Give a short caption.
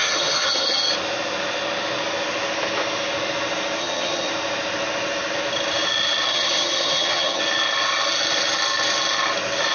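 Wood lathe running steadily while a turning gouge cuts a spinning Golden Cypress spindle, a scraping, shaving sound of steel on wood.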